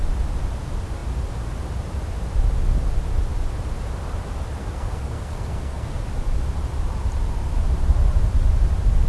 Soundscapes > Nature
250418 23h07 Gergueil field ORTF
Subject : From a field in Gergueil, pointing towards Poisot. At night recording though I was in the recording direction grabbing a mic, I did trim start/end so I should be far away Date YMD : 2025 04 18 23h07 Location : Right next to the football field Gergueil France. Hardware : Tascam FR-AV2, Rode NT5 in a ORTF configuration with WS8 windshield Weather : Night time, little to no wind. Processing : Trimmed and Normalized in Audacity.
Friday, Nature, spring